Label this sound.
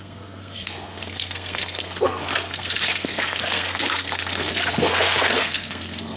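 splashing water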